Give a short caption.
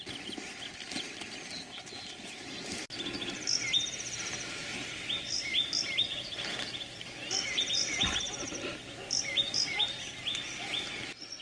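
Small songbirds chirping, with many short chirps that slide down in pitch and some higher trills.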